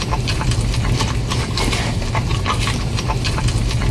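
Close-up chewing of a mouthful of Big Mac burger: irregular wet clicks and smacks of the mouth, over a low steady hum.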